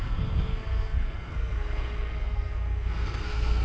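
Electric brushless outrunner motor and propeller of a small RC delta plane running at about a third throttle in flight, a steady whine with several tones that sinks slightly in pitch. A low rumble runs under it.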